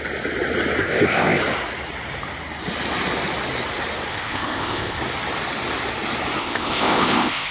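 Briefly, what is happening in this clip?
Ocean surf: small waves breaking and washing up onto a sandy beach.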